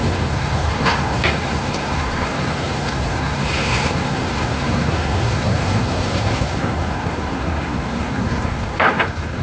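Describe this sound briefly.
Eggplant and minced pork sizzling in a nonstick frying pan.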